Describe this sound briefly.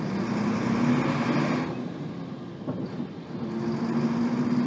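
Nissan Diesel P-RM81G bus's FE6 six-cylinder diesel engine, heard from inside the cabin.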